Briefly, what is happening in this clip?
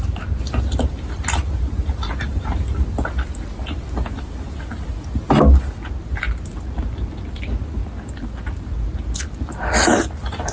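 A person chewing and slurping vegan jajangmyeon noodles close to the microphone: soft wet chewing and small mouth clicks throughout.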